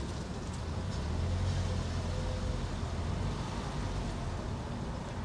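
Steady low rumble of city traffic, growing a little louder between about one and three seconds in.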